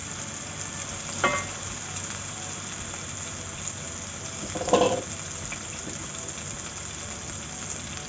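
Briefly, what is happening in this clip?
Chicken pieces frying in a wok of chilli and tomato paste, sizzling steadily while a spatula stirs them.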